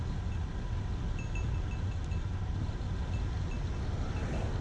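Wind rumbling over a handlebar-mounted camera's microphone as a road bicycle rides downhill at speed. A faint high chirping repeats in short clusters, and a brief rushing swell comes about four seconds in.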